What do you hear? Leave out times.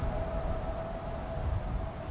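Ambient soundtrack.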